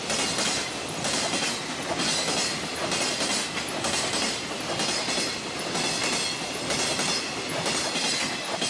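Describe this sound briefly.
Freight train wagons rolling past at speed, their wheels clattering over the rail joints in a fast, steady clickety-clack.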